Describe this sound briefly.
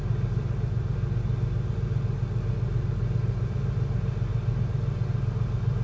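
Steady low rumble of a purse-seine fishing vessel's diesel engine as the ship steams out of harbour.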